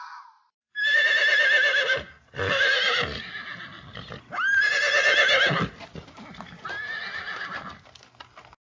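Horse whinnying: three loud, quavering neighs, then a fainter one near the end.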